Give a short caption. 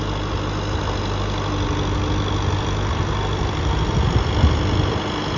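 Kubota M6040SU tractor's four-cylinder diesel engine running steadily under load while it pulls a disc harrow through a wet paddy field.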